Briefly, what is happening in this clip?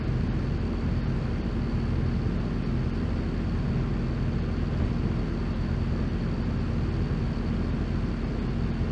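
A heavy vehicle engine idling steadily, a constant low hum with a thin high whine above it that does not change.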